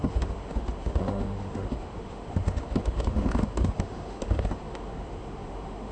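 Typing on a computer keyboard: a quick, uneven run of key clicks lasting about five seconds, then it stops.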